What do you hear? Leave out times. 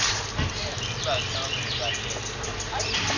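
Small birds chirping in short, scattered calls over a steady outdoor hiss.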